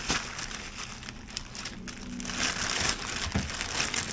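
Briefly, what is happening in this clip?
Plastic shaker bag crinkling steadily as a pork chop is shaken inside it to coat it in seasoned breading mix.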